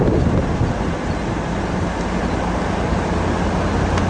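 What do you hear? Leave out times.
Pickup truck's Hemi V8 running at a steady cruise while driving, with a low engine hum under wind and road noise.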